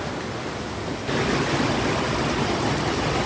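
Steady hiss of rain falling, becoming louder about a second in.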